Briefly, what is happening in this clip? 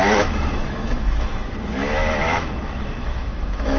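Dirt bike engine revving up and falling back over and over as the rider opens and closes the throttle, each burst a rising whine, on an off-road trail ride.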